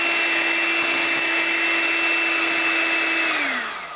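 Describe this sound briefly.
Electric hand mixer running steadily as its beaters whip cream to fairly stiff peaks.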